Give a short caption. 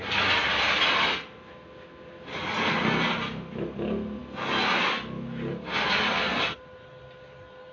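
Electric arc welding on a square steel-tube frame.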